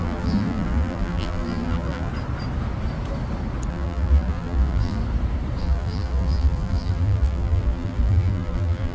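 Steady low rumble of road traffic, heaviest in the bass and unchanging throughout.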